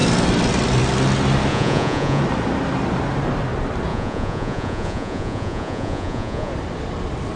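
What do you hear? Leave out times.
City street traffic.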